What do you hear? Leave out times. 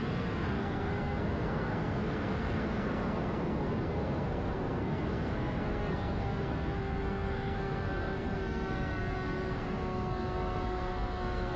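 2009 Honda CBR600RR's inline-four engine under way at high revs.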